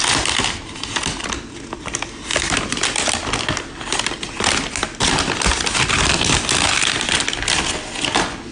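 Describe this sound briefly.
A folded paper instruction manual being unfolded and handled, with irregular crinkling and rustling of the paper.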